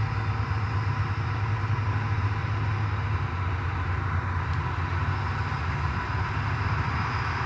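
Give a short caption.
Diesel engines of Shantui DH17C2 crawler bulldozers running under load as they push dirt, a steady heavy rumble.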